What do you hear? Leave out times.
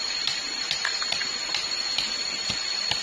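A steady high-pitched insect drone from the forest.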